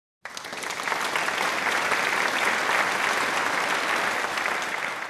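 Crowd applauding: dense, steady clapping that starts abruptly about half a second in and fades out near the end.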